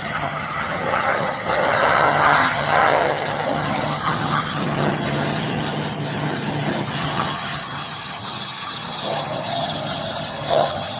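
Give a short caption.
A 2000 PSI hot-water pressure washer jet spraying a truck's fender and wheel: a steady hiss of water spatter, with a steady low hum underneath.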